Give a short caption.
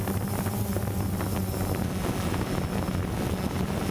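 DJI quadcopter's electric motors and propellers buzzing steadily, heard from the camera mounted on the drone itself, with wind on the microphone.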